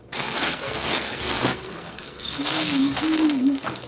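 Clear plastic packaging crinkling as a packed suit is picked up and handled, with a short hummed voice partway through.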